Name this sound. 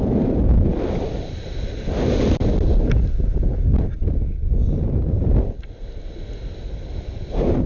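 wind noise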